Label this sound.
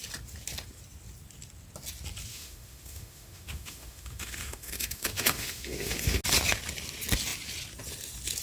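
leaf litter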